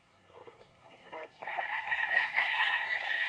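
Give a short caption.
Several gamecocks crowing, one long crow after another and at times overlapping.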